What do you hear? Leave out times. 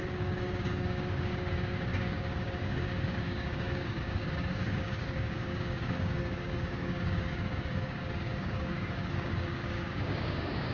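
Running noise of an AVE high-speed train at speed, heard from aboard.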